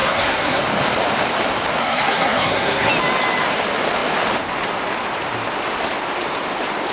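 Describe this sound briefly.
Swollen, flooding river water rushing against and under a low bridge, a steady rushing noise.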